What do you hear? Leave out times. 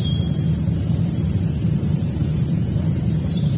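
Insects droning steadily at a high pitch.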